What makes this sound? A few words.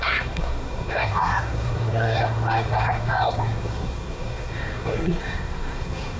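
child voice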